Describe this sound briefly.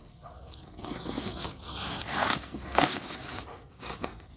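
Dry leaf litter rustling and crackling in irregular bursts as a dog moves and paws through it.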